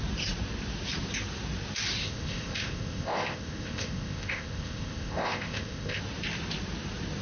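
Pastel pencil making short strokes on pastel paper: about a dozen faint, irregularly spaced scratches, the sharpest about two seconds in.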